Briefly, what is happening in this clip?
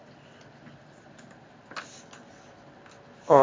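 A few scattered keystrokes and clicks on a computer keyboard, spaced well apart.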